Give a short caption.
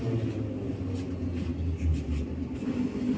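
Metro train braking into a station, heard from inside the car.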